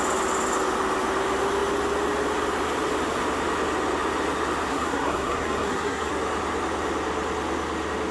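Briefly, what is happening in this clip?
High Speed Train with Class 43 diesel power cars running past, a steady diesel engine drone and whine over rolling wheels on rail.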